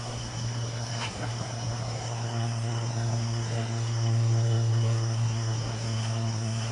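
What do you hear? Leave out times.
Crickets trilling steadily, over a louder low, steady hum.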